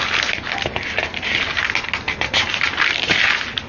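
Thin pages of a thick paperback anthology being flipped through by hand: a quick, uneven run of papery rustles and flicks, with louder swishes as bunches of pages turn over.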